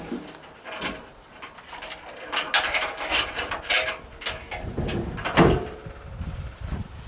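Old Chevy pickup's steel tailgate, hung on chains, being folded up against a log wall and let back down: chains rattling and metal creaking and clanking, with a sharp click at the start and a loud clunk a little past halfway.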